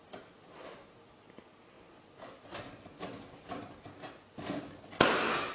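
Soft scattered taps and rustles, then about two-thirds of the way in a sudden loud bang like a rubber balloon popping, followed by about a second of loud noisy clatter.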